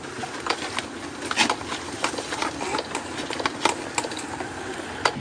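Irregular light clicks and taps of a plastic click-on garden hose connector being fitted to an outdoor tap and a garden hose unwinding from a wheeled hose reel.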